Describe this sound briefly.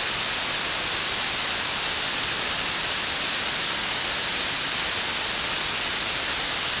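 Kerosene and liquid-oxygen 7-ton-class liquid rocket engine, the Nuri launcher's third-stage engine, in a steady burn on its test stand: a loud, even hiss that does not change.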